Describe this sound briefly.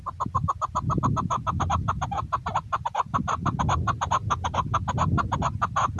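Chukar partridges calling.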